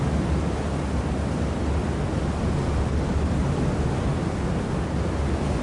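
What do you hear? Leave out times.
Seawash churning in the wake behind the stern of a cross-channel ferry.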